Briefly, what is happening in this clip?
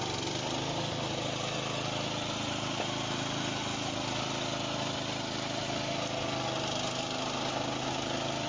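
Small engine driving a hydraulic log splitter, running steadily.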